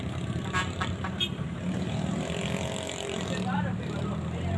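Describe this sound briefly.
Heavy diesel truck engines labouring up a steep hairpin climb. Other car and motorcycle engines are heard around it.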